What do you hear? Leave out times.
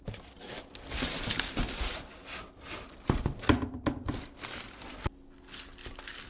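Plastic wrapping crinkling and tearing and a cardboard box rustling as a new reverse osmosis pressure tank is unpacked by hand, in irregular stretches with a few sharp knocks.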